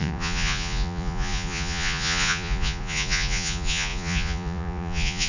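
Clear plastic packaging crinkling and crackling irregularly while a small bottle sealed in a plastic bag is handled.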